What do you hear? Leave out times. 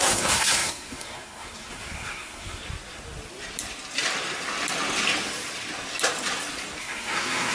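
Mortar firing.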